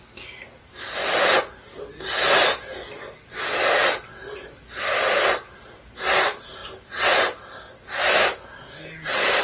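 Short puffs of breath blown by mouth onto wet acrylic paint, about eight in a row roughly a second apart, each a brief breathy rush: blowing out a bloom so the paint spreads open and the white underneath shows through.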